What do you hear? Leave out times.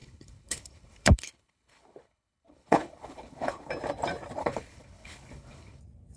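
Irregular metallic clicks, knocks and clatter of hand tools and brake parts being handled at a BMW 325i's front brake disc and caliper bracket during a brake pad change.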